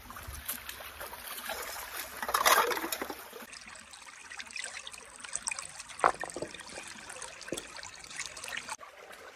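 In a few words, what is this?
water splashing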